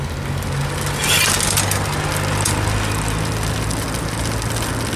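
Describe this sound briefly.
Bicycle drivetrain on a work stand.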